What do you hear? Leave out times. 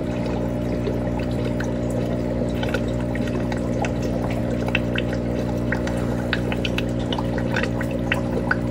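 Air-driven aquarium sponge filter running: a steady low hum under a constant patter of small bubbling and dripping water sounds at the surface.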